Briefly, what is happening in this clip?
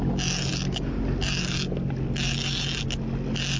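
Sea-Doo FishPro jet ski's engine running steadily.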